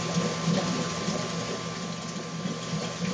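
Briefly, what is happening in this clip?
Steady hum of a reef aquarium's pumps with the hiss of circulating water.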